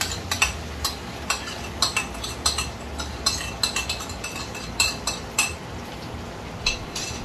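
Spoon scraping and tapping against a plate as seasoning is knocked off it into a pot: a quick run of clinks and scrapes that stops about five and a half seconds in, with a couple more taps shortly after.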